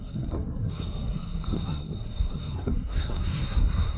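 Tsunami SaltX 4000 spinning reel working under load from a hooked tarpon, with wind rumble on the microphone.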